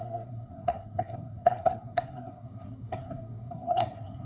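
Small metallic clicks and ticks, about nine at irregular intervals, as the fluid-needle adjustment knob is unscrewed by hand from the back of an aluminium F75 gravity-feed paint spray gun.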